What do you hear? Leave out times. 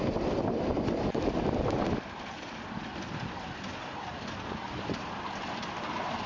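Saxon IVK narrow-gauge steam locomotive.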